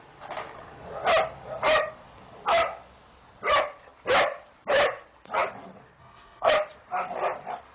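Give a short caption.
A dog barking repeatedly in play.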